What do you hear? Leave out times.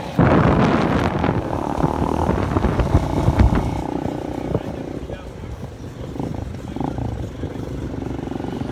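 People's voices, mixed with street noise.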